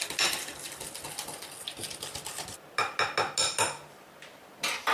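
Wire whisk stirring powdered sugar and milk into a thin glaze in a ceramic bowl: rapid light clicking and scraping against the bowl, with a louder run of clinks about three seconds in.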